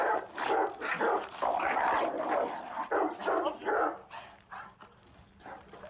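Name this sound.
dog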